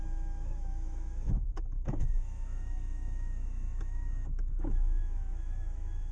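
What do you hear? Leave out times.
Power window motors of a 2006 Volkswagen Jetta running, the windows raised and lowered in turn.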